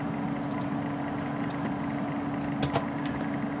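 A few short clicks of a computer mouse or keyboard being worked, a pair in the middle and a slightly louder pair near the end, over a steady low hum.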